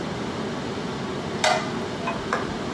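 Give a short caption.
Steady rushing noise, like a running fan, with a few light knocks and clicks scattered through it.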